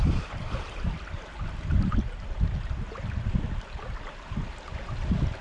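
Running water with irregular low thumps and rumbles.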